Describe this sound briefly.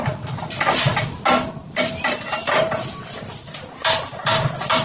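Metal tool clinking and tapping against the steel parts of a rice mill during repair work.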